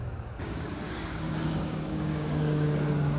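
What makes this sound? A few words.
engine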